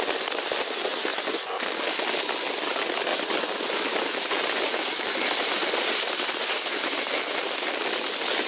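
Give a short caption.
Steady, loud rushing and crackling noise of a moving train, as heard from its open door or window.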